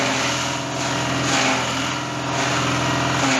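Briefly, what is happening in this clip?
Engine-driven corn stalk chopper running steadily.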